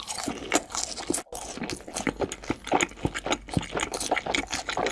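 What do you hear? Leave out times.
Close-miked biting and chewing of a crumb-coated fried cheese ball.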